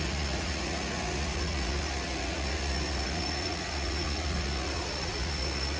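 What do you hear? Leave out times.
Loram rail grinding train at work.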